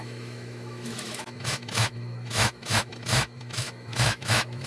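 Industrial single-needle lockstitch sewing machine over a steady motor hum, stitching through lycra in about eight short quick bursts starting about one and a half seconds in. The seam it is sewing skips stitches.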